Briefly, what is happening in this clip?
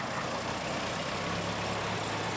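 Small 600 mm narrow-gauge diesel locomotive running as it hauls a passenger train past, with the wagons rolling on the track.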